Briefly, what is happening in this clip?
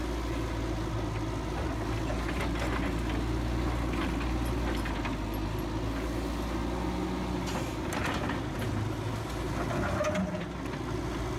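Liebherr 902 Litronic wheeled excavator's diesel engine running steadily, with scattered sharp clanks and knocks as its steel bucket strikes and scrapes broken concrete and brick rubble.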